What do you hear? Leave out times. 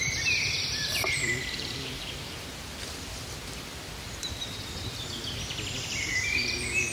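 Forest birds singing in repeated phrases.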